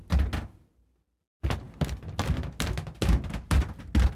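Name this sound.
footsteps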